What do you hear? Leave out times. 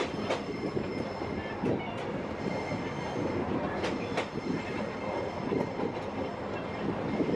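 Tourist train running slowly along old jointed track: a steady rumble of wheels on rail broken by irregular clicks and knocks as the wheels cross rail joints. Thin high wheel squeal comes in during the later part.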